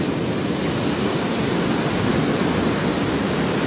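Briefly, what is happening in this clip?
Steady rushing of ocean surf with wind buffeting the microphone.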